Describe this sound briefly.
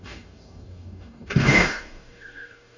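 A door being shut.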